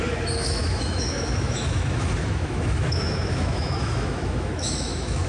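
Basketball shoes squeaking on a hardwood court during play, a scattering of short high squeaks, with a basketball bouncing.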